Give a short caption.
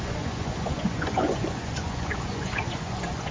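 Water dripping and trickling off a wet rope and small fishing net as they are hauled hand over hand out of the river into a wooden boat, with scattered faint ticks and light knocks.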